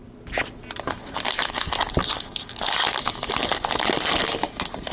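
Crinkling and tearing of a trading-card pack's wrapper as it is ripped open by hand, a rapid run of crackles that starts about half a second in and is loudest near the middle.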